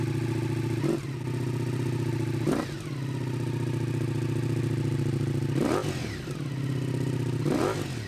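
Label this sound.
motorcycle exhaust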